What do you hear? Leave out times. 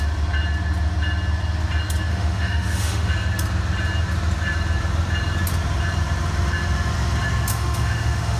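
Metra EMD F40PH diesel locomotive pulling its commuter train away, its engine drone slowly fading.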